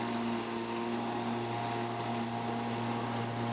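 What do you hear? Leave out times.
Corded electric lawn mower running steadily as it is pushed through grass: a constant motor hum with cutting noise.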